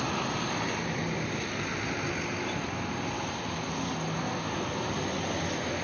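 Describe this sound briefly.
Diesel engines of large tour coaches pulling away and driving past one after another, a steady low engine drone.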